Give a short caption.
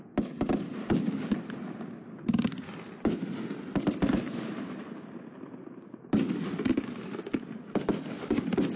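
Aerial fireworks firing in a steady barrage: launch thumps and bursts overhead.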